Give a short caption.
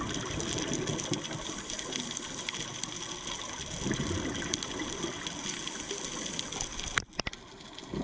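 Scuba diver breathing through a regulator underwater.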